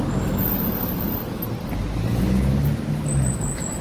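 A motor vehicle passing on the road, its engine rumble growing louder to a peak a little past halfway and then fading.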